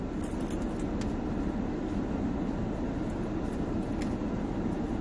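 Steady hum inside a parked car with its air conditioning running, with a few faint clicks from eating fried chicken.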